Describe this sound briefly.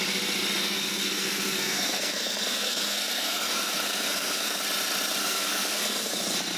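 8 hp single-cylinder four-stroke engine converted to run on steam, running steadily under load as it drives a belt-coupled induction motor as a grid-tied generator, with a steady hiss of steam.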